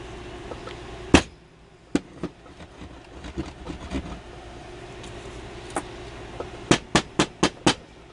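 Sharp taps and clicks from a soldering iron and a reel of solder being handled on a workbench: one loud tap, a few lighter clicks, then five quick taps, about four a second, near the end.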